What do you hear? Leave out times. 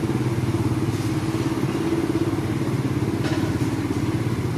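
A steady low mechanical hum, like a motor idling.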